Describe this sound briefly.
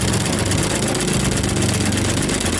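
Straight-stitch sewing machine running steadily at speed, its needle stitching rapidly as the fabric is guided by hand for freehand embroidery: a fast, even mechanical chatter over the hum of the motor.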